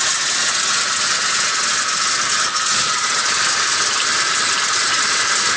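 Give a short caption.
Freshly rebuilt Ford 460 big-block V8 idling with the uneven, pulsing beat of a lumpy cam through Harley-Davidson dual mufflers.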